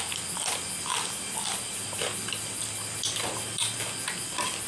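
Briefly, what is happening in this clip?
A man chewing a mouthful of raw-meat larb.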